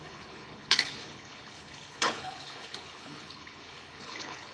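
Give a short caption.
Chili, garlic and lemongrass frying in melted fat in a metal pan with a steady sizzle, as the sa tế chili oil cooks down. About half a dozen sharp clicks of a spoon against the pan stand out over the sizzle.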